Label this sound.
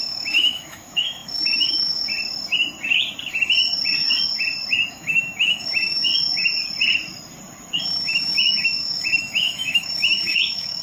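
insects and birds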